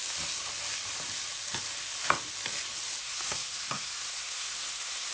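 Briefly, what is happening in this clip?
Ground meat and diced bell peppers sizzling in a frying pan while a wooden spatula stirs them.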